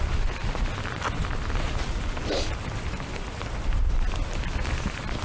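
Storm wind buffeting the microphone over steady rain, with a heavy gust right at the start and a few sharp ticks of drops striking nearby.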